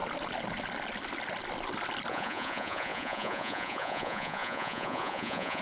La Calera, Cundinamarca, Colombia - Colibries y varios pàjaros cantando.
En una Ericacea se reunen carias aves en sus perchas.